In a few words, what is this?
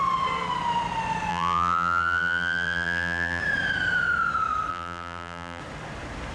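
siren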